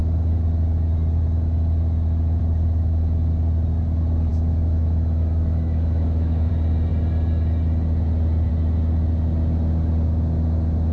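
Cessna 172's piston engine and propeller droning steadily in cruise flight, heard inside the cabin.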